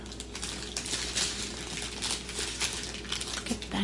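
Thin plastic bags of diamond painting drills crinkling in the hands as a strip of sealed bags is handled, in irregular small crackles.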